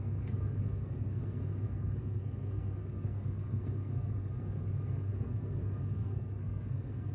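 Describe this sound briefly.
Steady drone of an airliner in flight heard inside the passenger cabin: engine and airflow noise, a dense low rumble that holds even throughout.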